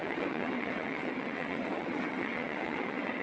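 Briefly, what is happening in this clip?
A CC 206 diesel-electric locomotive hauling a rake of stainless steel passenger coaches approaches and passes.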